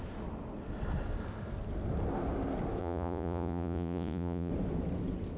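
Loud, steady low rumbling noise, starting abruptly at an edit.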